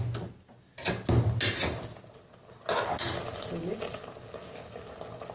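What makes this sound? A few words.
ladle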